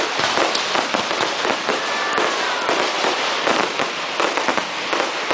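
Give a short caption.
Fireworks display: many fireworks going off at once in a dense, continuous crackle of pops and bangs.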